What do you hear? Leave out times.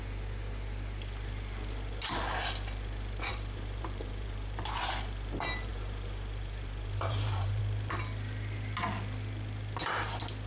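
Kitchen knife tapping and cutting against a plastic cutting board, with metal tongs clicking, as tender boiled octopus is cut into pieces: irregular sharp taps scattered throughout, over a steady low hum.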